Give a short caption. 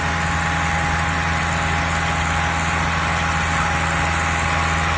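John Deere 2510 tractor's four-cylinder engine rumbling unevenly.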